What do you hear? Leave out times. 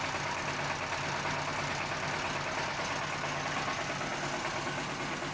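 Single-cylinder diesel engine of a mini tractor idling steadily, its fan and belt drive turning.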